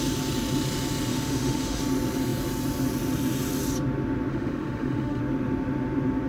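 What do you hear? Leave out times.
Juniper spatula blank being sanded against a spinning sanding disc on a woodturning lathe, over the lathe's steady hum. The sanding hiss comes in three spells.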